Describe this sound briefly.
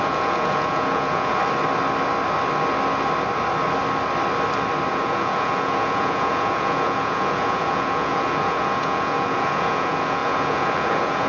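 Airbus A320-214 flight deck in the climb: a steady rush of airflow and engine noise with a constant high whine on top, unchanging throughout.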